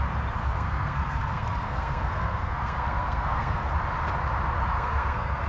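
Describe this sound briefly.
Steady outdoor background noise, a low rumble under an even hiss, with no distinct events.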